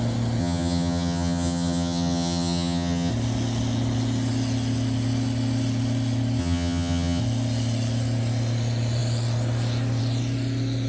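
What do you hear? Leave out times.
Heavy diesel engine running steadily under load as a loader-mounted Tenco snow blower throws snow into a dump truck, a constant low drone with the rush of the blower under it.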